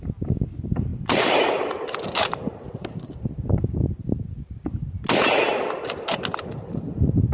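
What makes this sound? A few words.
rifle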